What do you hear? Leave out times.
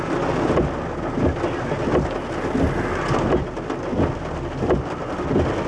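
Rain falling on a car's roof and windshield, heard from inside the cabin as a steady wash of many small drop ticks.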